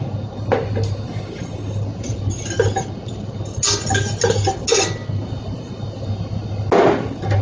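Stainless steel saucepan and metal utensils clinking and knocking: a few sharp metallic knocks, the loudest about three and a half seconds in and again about six and a half seconds in.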